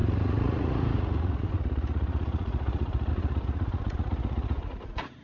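Fantic Caballero 500 Rally's single-cylinder four-stroke engine running at idle with an even thumping beat, a little louder in the first second, then cutting off about five seconds in.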